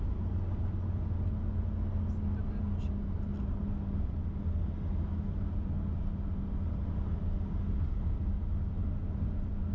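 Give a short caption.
Steady low hum of a car's engine and tyre noise heard from inside the cabin while driving at an even speed.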